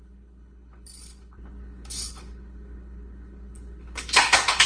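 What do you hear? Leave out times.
Hand ratchet and metal tools clicking against the engine, with scattered small clicks and scrapes.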